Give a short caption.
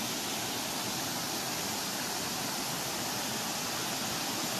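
Waterfall cascading over rocks into a mountain stream: a steady, unbroken rush of falling water.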